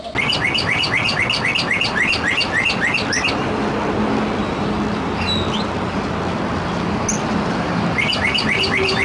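A songbird singing two bouts of rapid, evenly repeated down-slurred whistles, about four or five a second, each bout lasting about three seconds, over a steady background hiss and hum.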